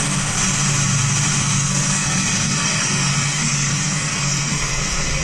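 Made-up dark ambient drone: a steady hiss with a low hum and faint ringing tones, like wind and grinding machinery. The hum fades in the middle and a deeper rumble swells near the end.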